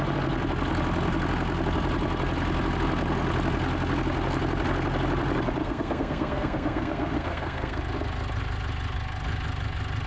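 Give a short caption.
Landini Trekker 85 crawler tractor's Perkins diesel engine running steadily under load as it pulls a field roller.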